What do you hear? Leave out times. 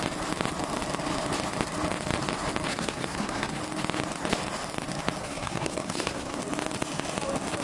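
Stick (shielded metal arc) welding with E6013 electrodes: the arc crackles and sputters steadily as the bead is laid along a steel bracket.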